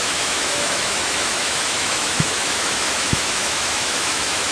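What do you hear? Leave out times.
Steady, even rush of falling water: small cascades spilling into a pool, mixed with rain falling on the water.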